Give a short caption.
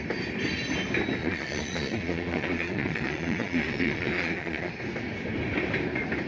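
Loaded covered hopper cars of a grain train rolling past, a steady rumble and clatter of steel wheels on the rails. A few brief, faint wheel squeals come through now and then.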